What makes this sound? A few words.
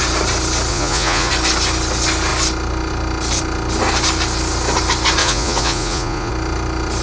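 metalwork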